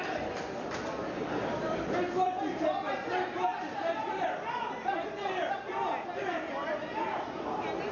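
Spectators' voices in a hall, many people talking and shouting over one another, with a few sharp smacks mixed in.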